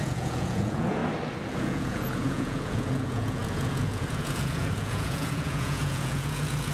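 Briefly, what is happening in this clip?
Engines of classic cars idling and running slowly as the cars roll past one after another.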